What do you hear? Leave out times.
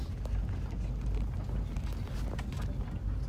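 Car travelling down a rough gravel road: a steady low rumble of engine and tyres, with scattered small clicks of stones under the wheels.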